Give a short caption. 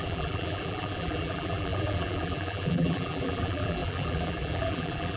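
Metal lathe running with a steady low hum.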